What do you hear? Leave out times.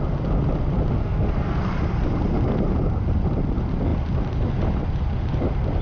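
Wind buffeting the microphone while moving along a road, a steady low rumble with a faint engine hum underneath and a few brief swells of passing traffic.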